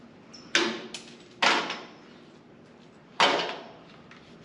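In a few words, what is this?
power tool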